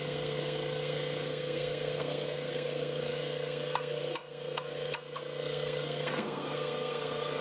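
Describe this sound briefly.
Sunnen honing machine running with a steady hum while a Willys connecting rod is stroked back and forth on the oiled honing mandrel, resizing the worn rod's big-end bore.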